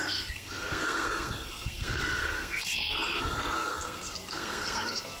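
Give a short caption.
Outdoor ambience.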